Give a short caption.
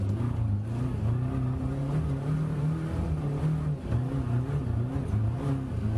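Off-road 4x4's engine revving up and down again and again as it is driven over rough ground.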